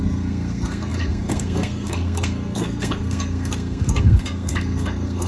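A puppy lapping water from a stainless steel bowl: a quick, irregular run of short wet laps, several a second, over a low steady hum.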